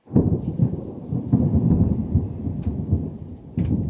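Dry thunder, with no rain falling: a sudden loud clap about a third of a second in, then a long low rumble that swells again near the end.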